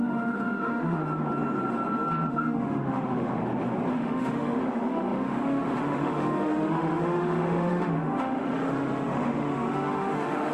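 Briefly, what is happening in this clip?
Race car engine at racing speed, heard from inside the cabin, its pitch climbing and dropping again and again as the driver accelerates, shifts and brakes.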